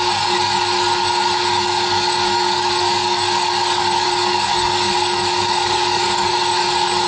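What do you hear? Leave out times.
High-speed milling spindle running steadily at about 24,000 RPM while an engraving cutter mills a copper-clad circuit board, with a vacuum pump running alongside. The sound is an even whine over a steady hiss.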